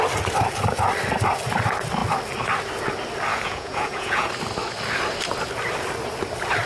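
A dog panting and moving right at the microphone, loudest in the first half-second with quick, irregular breaths, then fainter and scattered as it moves away.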